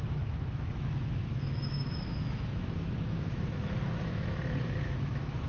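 Steady low rumble of wind and road noise while riding a bicycle along a road, with a faint short high whistle about two seconds in.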